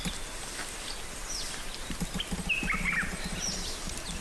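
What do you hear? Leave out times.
Several wild birds calling and singing: repeated short chirps, whistles and fast trills, some in quick falling series, over a steady outdoor background hiss.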